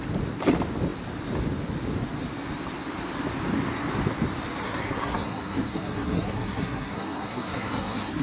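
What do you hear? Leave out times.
Wind buffeting the microphone during a scooter ride on a paved road.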